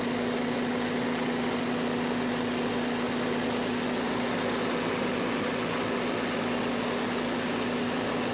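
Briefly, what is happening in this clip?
Fire apparatus engine and pump running steadily while supplying a hose line: a constant drone with a hiss over it.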